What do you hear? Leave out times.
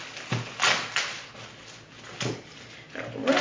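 A package being handled and opened by hand.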